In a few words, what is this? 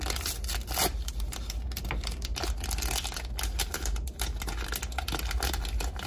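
plastic packaging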